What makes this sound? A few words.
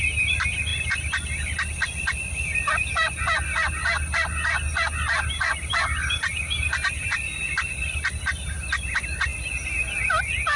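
turkey yelp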